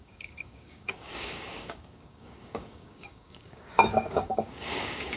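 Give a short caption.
Scattered metal clinks and rattles from the steel chains and bottle jack being shifted and realigned by hand.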